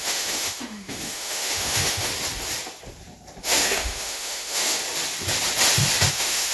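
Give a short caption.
Plastic wrapping of a large rolled diamond-painting canvas rustling and crinkling as it is unrolled and handled.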